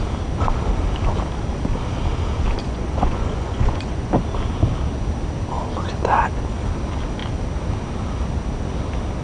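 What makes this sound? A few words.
footsteps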